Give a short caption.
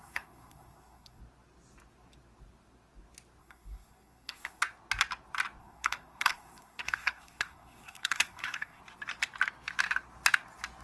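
Small clicks and taps of a die-cast metal Subaru model car being handled and turned over, its door opened.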